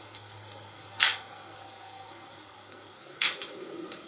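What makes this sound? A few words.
clicks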